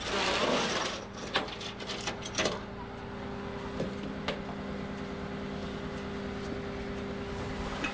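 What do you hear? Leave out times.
Strap ratchet being cranked in a quick run of clicks, over the steady idle of a rollback tow truck's engine.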